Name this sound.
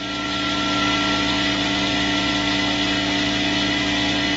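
air compressor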